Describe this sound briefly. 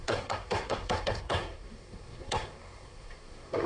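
A hard-boiled egg knocked against a plate to crack its shell.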